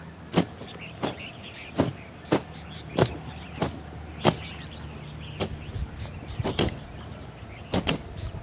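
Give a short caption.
Hand-tool blades slashing through grass and weeds, each stroke a sharp swish.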